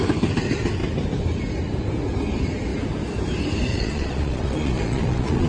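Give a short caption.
Intermodal freight train of double-stack container cars and trailer flatcars rolling past close by.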